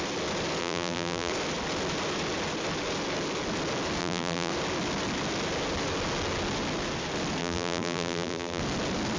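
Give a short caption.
Rapid fireworks barrage, with aerial shells and ground bursts going off so close together that they blend into one steady, very loud wash of noise that overloads the recording.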